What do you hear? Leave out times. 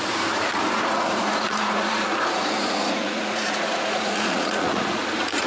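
A steady low mechanical hum, like an engine running somewhere off, with a few sharp clicks and knocks as a puppy noses and bumps against the camera.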